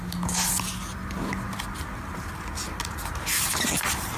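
A page of a picture book being turned by hand: soft paper rustling, loudest about three and a half to four seconds in, ending in a small tap.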